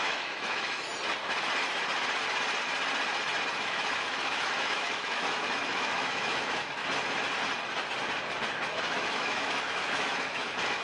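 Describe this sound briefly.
Big Thunder Mountain Railroad mine-train roller coaster running along its track: a continuous loud rattle and rumble of the train.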